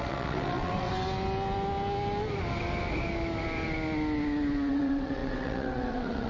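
Sport motorcycle engine heard from the rider's seat at speed, over wind rush. The revs climb under throttle, drop briefly with a gear change about two and a half seconds in, then sink slowly as the throttle eases.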